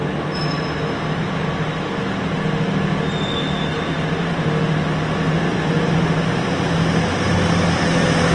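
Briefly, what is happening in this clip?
Grand Central Class 180 diesel multiple unit pulling out of the station.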